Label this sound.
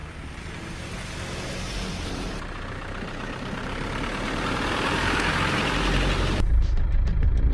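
truck engine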